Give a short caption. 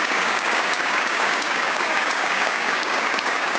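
Large hall audience applauding.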